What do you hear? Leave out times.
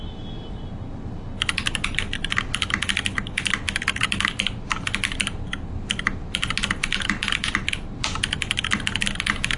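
Fast typing on mechanical keyboards with linear switches.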